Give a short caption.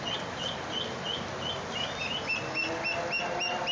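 Ducklings peeping.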